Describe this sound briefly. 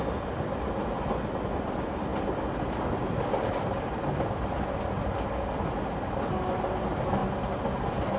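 A passenger train running at speed, heard from inside the carriage as a steady rumbling rail noise.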